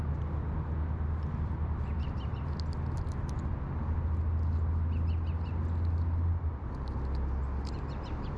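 Steady, loud low outdoor rumble, with a few short groups of small bird chirps about two and five seconds in.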